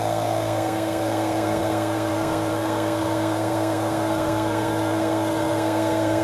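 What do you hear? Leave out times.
Hydraulic press's pump motor running with a steady hum while the ram slowly squeezes a roll of duct tape flat.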